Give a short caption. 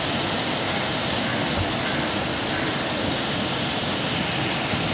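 Steady rain falling on roofs and ground, an even hiss that holds at the same level throughout.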